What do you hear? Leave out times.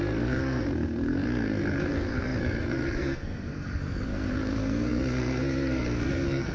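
Racing ATV quad's engine recorded onboard, revving up and down over and over as the rider accelerates and shifts around the track.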